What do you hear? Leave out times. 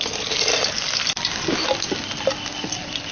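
Whole climbing perch (koi fish) sizzling as they fry in hot mustard oil in an aluminium kadai, with occasional clinks of a spatula against the pan.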